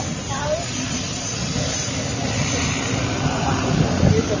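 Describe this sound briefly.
Steady outdoor hiss with faint, indistinct voices in the background.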